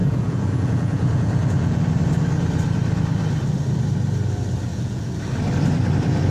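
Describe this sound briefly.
Mercedes-Benz Citaro Facelift city bus engine running steadily as the bus drives, heard from inside the passenger cabin.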